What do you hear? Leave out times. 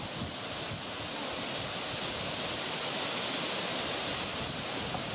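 Tall fountain jets rushing and splashing down into a pool.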